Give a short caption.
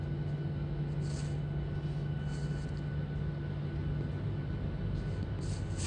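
Steady engine hum and rumble inside a jet airliner's cabin while the plane is on the ground before take-off, with the engines at low power. A few faint short ticks sound over it.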